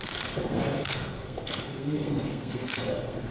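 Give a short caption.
Single-lens reflex camera shutters clicking several times at irregular intervals, some in quick pairs, over faint murmured conversation in the room.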